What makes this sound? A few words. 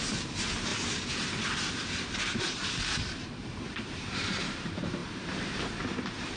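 body movement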